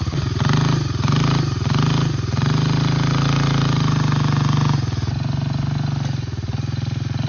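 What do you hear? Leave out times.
Small gasoline engine of a homemade ride-on machine with spiked steel wheels, running hard as it churns across dirt.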